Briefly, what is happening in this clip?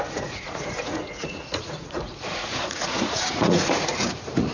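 Hand work under a Humvee: scattered knocks, clunks and rubbing as the drive shaft is handled and the fuel filler-neck hose and its clamp are worked loose.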